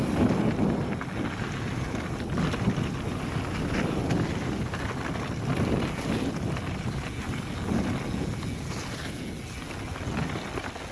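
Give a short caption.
Wind rushing over an action camera's microphone on a fast mountain-bike descent of a dirt trail, with tyre noise and irregular knocks from the bike jolting over bumps.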